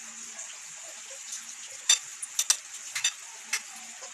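Eating utensil clinking against a plate several times in quick succession, as the sardine sisig is scooped up for tasting, over a steady background hiss.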